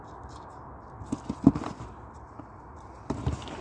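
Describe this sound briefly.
Elephant garlic cloves, with dry papery skins, rustling and knocking against each other and the cardboard box as they are handled. The sound comes in three short crackly bursts.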